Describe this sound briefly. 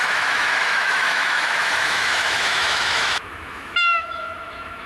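Passenger coaches of a passing intercity train rolling by close, a steady rush of wheels on rail.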